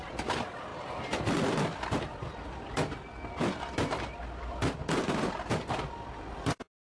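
Fireworks display: aerial shells and other fireworks bursting in many bangs and pops in quick, irregular succession. The sound cuts out completely for a moment near the end.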